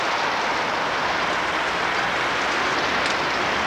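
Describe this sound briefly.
A few light clicks.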